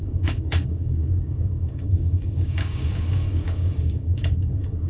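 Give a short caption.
A steady low rumble, like a vehicle running, with many irregular sharp clicks and rattles over it and two brief stretches of hiss.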